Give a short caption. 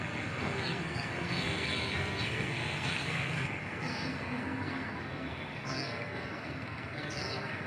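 Birds chirping in short, high, downward-sliding notes, repeated many times over a steady outdoor background noise.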